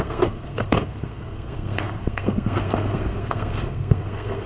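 Beagle puppy pawing and nosing at a mesh fabric bag: faint, scattered light taps, scratches and rustles of the fabric, with a steady low hum underneath.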